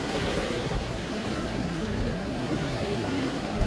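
Small surf waves washing up and draining back over a sandy beach, with wind buffeting the microphone.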